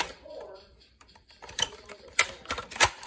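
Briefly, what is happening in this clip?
Plastic Nerf-style foam-dart blaster being handled: about six sharp clicks and clacks at uneven gaps.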